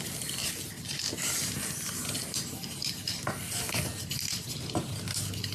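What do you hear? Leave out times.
Silicone spatula folding flour into thick cake batter in a stainless steel mixing bowl: soft scraping and stirring, broken by scattered sharp clicks and taps against the metal bowl.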